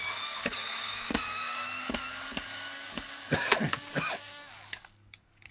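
Cordless electric screwdriver backing out the screws of a plastic cover, its motor whining steadily for about five seconds and sagging slightly in pitch, with clicks and knocks of the bit on the screws. A single sharp click follows near the end.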